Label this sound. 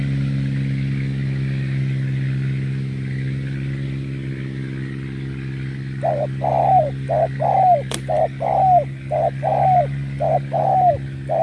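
dove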